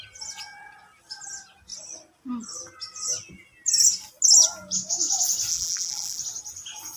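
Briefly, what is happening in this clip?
Birds chirping: a run of short, high chirps with a few whistled notes.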